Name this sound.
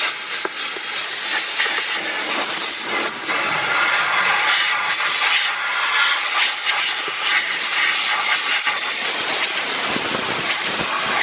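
air blow gun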